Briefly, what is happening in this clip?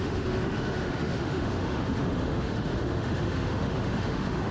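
Heavy wind rush over an onboard camera microphone at racing speed, with the Kawasaki Ninja 400's parallel-twin engine running hard underneath it; the engine's note rises and falls faintly in places.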